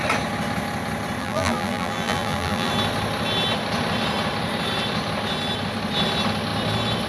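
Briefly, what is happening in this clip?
A diesel excavator engine idling steadily close by.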